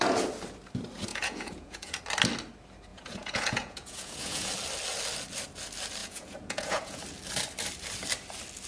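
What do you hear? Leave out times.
Hands crinkling and rustling thin plastic: a clear packaging bag and a dog waste bag being pulled and stretched over a plastic pooper-scooper dispenser. Now and then there are short knocks and clicks from the dispenser's hard plastic parts.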